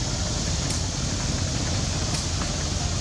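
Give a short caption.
An 1893 vertical steam engine, fed from an Orr & Sembower boiler, running steadily: a continuous noise with a strong low rumble.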